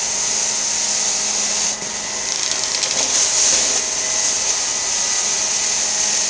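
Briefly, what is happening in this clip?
Hot-water extraction carpet-cleaning wand spraying hot water and sucking it back up.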